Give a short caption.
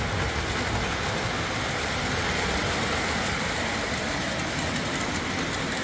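Lionel O-27 Alco diesel model train running on three-rail track: a steady rolling hiss of motor and wheels, with fine clicking as it goes over the rail joints.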